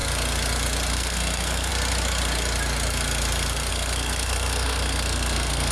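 Walk-behind stump grinder's engine running steadily at idle while the machine is walked into position, its cutting wheel not yet at work on the stump.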